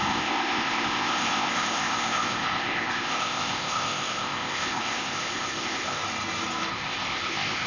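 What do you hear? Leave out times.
Band sawmill running steadily, its blade cutting very hard acacia wood.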